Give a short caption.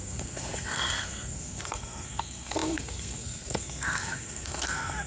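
Several short bird calls, faint, with light clicks and knocks as pieces of chopped meat are handled and dropped into a plastic tub.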